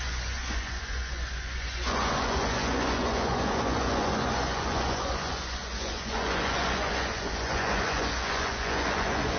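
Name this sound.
fire hose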